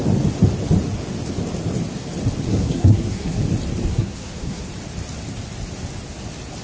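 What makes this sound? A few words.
thunderstorm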